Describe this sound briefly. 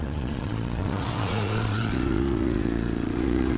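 Single-cylinder dual-sport dirt bike engine running under throttle.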